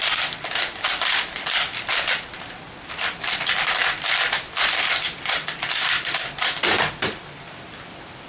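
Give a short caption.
A 3x3 Rubik's cube being turned at speed by hand: rapid bursts of plastic clicking and clacking as its layers turn, broken by brief pauses.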